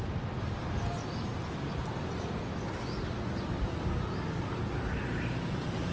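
Steady low outdoor rumble, like distant traffic or wind on the microphone, with a few faint high chirps. Near the end comes a short, high call.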